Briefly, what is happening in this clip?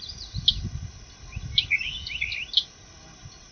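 Least bitterns calling quietly.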